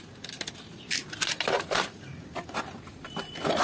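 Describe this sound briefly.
Hard plastic parts of a toy coin bank being handled and fitted together: scattered clicks, taps and short scrapes.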